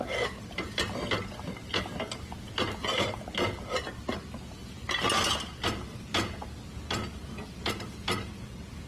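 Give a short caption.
Black Labrador puppy licking dirty plates in the lower rack of an open dishwasher.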